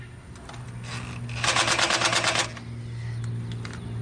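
Cordless impact driver running down the rocker-shaft nuts on a VW Type 3 cylinder head: one rapid rattling burst about a second long, starting a little after one and a half seconds in, with a few light clicks of the socket and tool around it.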